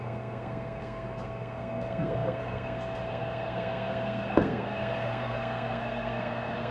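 1964 Monarch 10EE toolroom lathe running in back gear: a steady mechanical hum with a whine, getting louder about two and a half seconds in, and a single sharp click about four and a half seconds in.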